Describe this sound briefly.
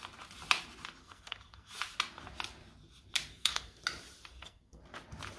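A4 paper rustling and crackling in many short, irregular bursts as it is folded and creased by hand.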